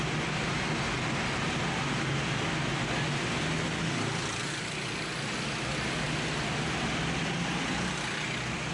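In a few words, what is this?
go-kart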